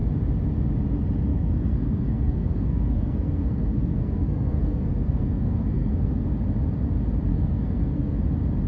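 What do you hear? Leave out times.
Steady cabin noise of a jet airliner descending on approach, heard inside over the wing: a deep, even rush of engine and airflow, with a faint high whine above it.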